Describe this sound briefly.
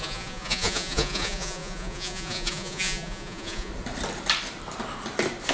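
Hands handling copper refrigerant pipes and fitting a rubber hose onto a pipe end in an air conditioner's outdoor unit: scattered clicks, taps and rustles, with a steady low hum underneath.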